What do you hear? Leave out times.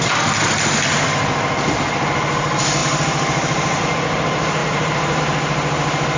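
Automatic folder gluer machine running with a steady mechanical hum.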